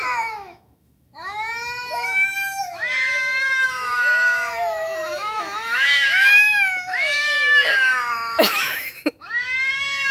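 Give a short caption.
Two domestic cats yowling at each other in an aggressive standoff: long, wavering caterwauls that rise and fall in pitch, one after another with short gaps.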